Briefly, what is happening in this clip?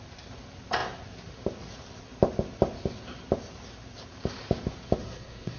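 Marker writing on a whiteboard: faint, irregular short taps and scratches of the pen strokes.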